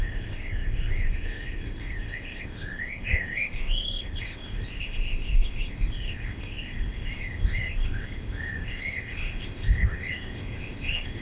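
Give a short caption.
Birds chirping and twittering continuously, many short quick calls overlapping, over a low rumble of outdoor background noise.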